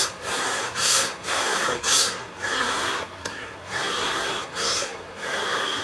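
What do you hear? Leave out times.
A person slurping thin instant ramen noodles and seaweed soup: a quick run of short slurps.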